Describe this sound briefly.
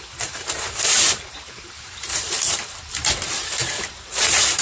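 Split bamboo strips being handled and slotted into a bamboo wall frame.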